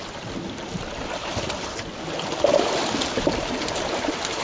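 Small waves lapping and splashing against a rocky lakeshore, with wind, and a few short sharp splashes or knocks a little past the middle.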